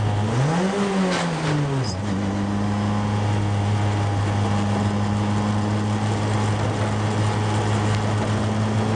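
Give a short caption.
Formula Ford single-seater engine running hard, heard from on board the car at speed.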